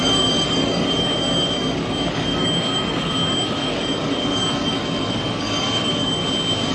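Helicopter turbine engines and rotor running steadily on the ground: a rushing engine noise with a constant high-pitched whine.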